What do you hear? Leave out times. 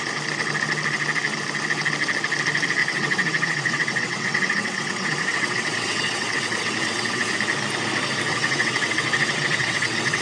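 A heavy lathe turning a large steel rotor shaft: a steady low machine hum with a high, steady whine from the cut.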